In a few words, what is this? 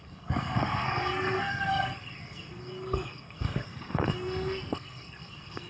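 rooster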